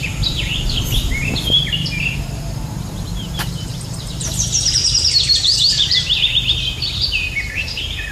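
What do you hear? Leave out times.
Outdoor woodland ambience: many short, high chirps and calls of birds and insects.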